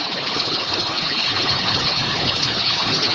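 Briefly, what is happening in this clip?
Steady heavy rain: a dense, even hiss of falling drops, speckled with fine patters.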